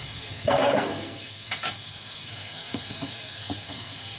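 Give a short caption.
Spinach being blanched in a pan of water on a gas stove and stirred with a silicone spatula.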